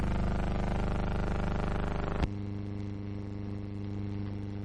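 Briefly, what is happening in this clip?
A steady low machine-like hum with a ladder of even overtones.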